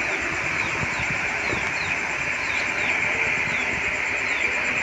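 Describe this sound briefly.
Cooked rice being scooped with a serving spoon, a few light scrapes and taps against the pot, over a steady hiss and faint short chirps repeating in the background.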